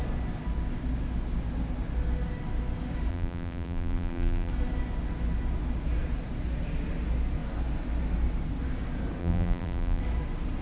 Bolton Hill, Baltimore, MD, USA - Stairway to Narnia
A well known stairwell in Fox Building.
25 September 2016